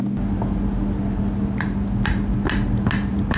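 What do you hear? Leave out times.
A twisted-wire brush spun against a Beretta M1935's carbon-steel pistol frame, scrubbing it clean.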